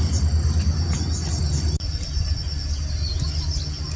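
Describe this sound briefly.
Insects chirring steadily with a high, even tone over a low rumble, with several bouts of rapid scraping or rasping strokes.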